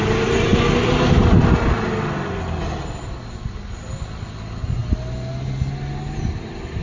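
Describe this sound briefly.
Motor vehicle engines on the road: a steady low idle.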